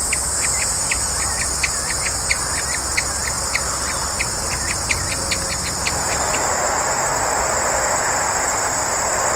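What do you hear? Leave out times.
Late-summer insect chorus of crickets: a steady, high-pitched shrilling.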